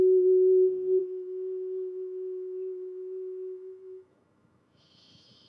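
A woman's singing voice holding one long final note. It starts full, thins to a soft, pure hum, fades and stops about three and a half seconds in. A faint hiss follows near the end.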